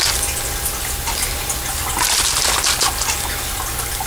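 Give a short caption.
A baby bottle being handled and shaken close to the microphone.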